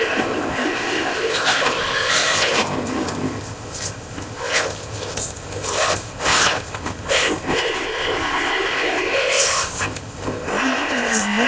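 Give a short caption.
Electric motor and gears of an Axial UMG10 RC rock crawler whining, the pitch rising and falling as the throttle changes.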